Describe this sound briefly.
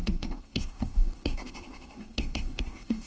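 Stylus tapping and scratching on a drawing tablet during handwriting: a faint, irregular run of quick clicks, broken by a couple of short pauses.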